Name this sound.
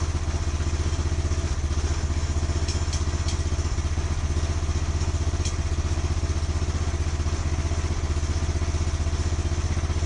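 sawmill engine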